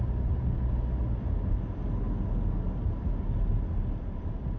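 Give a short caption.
Car driving, heard from inside the cabin.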